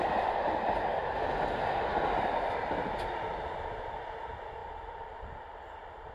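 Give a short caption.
Freight train passing: a steady rumble of wheels on rail from a long train of container wagons, with some clickety-clack.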